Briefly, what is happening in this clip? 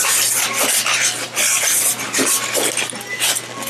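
Packaging being handled: irregular rustling and crinkling of paper and plastic with light clicks and knocks, as an item is packed back into its box.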